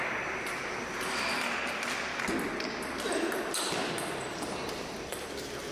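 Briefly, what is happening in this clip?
Table tennis ball clicking back and forth off bats and the table in several short rallies, with voices and hall noise around them.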